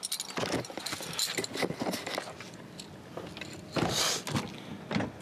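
Camera handling noise and clothing rustle, with clicks, knocks and light metallic jingling, and a louder rustle about four seconds in.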